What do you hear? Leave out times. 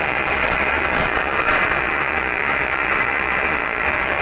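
Steady static hiss from an Airbus A340's HF radio receiver. It is interference from the static discharge of St. Elmo's fire as the aircraft flies through strong electric fields.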